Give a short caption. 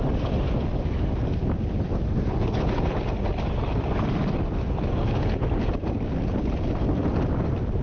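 Loud wind noise on the microphone of a camera riding a mountain bike downhill at speed, with frequent knocks and rattles from the bike over rough ground.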